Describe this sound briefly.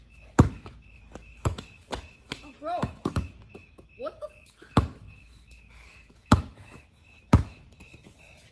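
A basketball bouncing on a concrete driveway.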